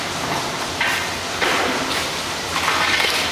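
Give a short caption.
Scattered metal knocks and clatter over a steady low machine hum.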